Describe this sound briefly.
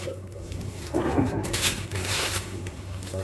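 Lumps of dried sand-and-cement mix being crushed and crumbled between bare hands: irregular gritty crunching and crackling, with grains and powder pattering onto a sheet.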